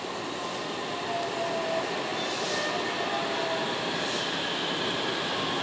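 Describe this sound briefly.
Train noise at a station platform: a steady rumble with short high-pitched wheel squeals and a few brief hisses.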